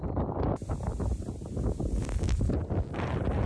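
Strong sandstorm wind blasting across a phone microphone: a loud, gusting rumble of wind noise.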